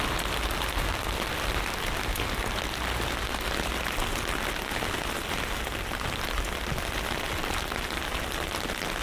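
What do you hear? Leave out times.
Gentle rain falling on an umbrella and the wet street, a steady patter dense with small drop taps.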